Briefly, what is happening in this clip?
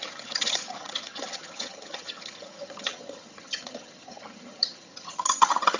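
Irregular crunching and crackling close to the microphone, coming in uneven clusters of sharp little clicks.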